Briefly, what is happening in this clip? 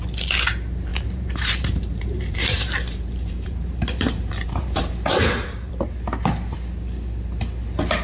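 Dry, papery onion skin crackling and tearing as a large white onion is peeled by hand, in short clusters of rustling.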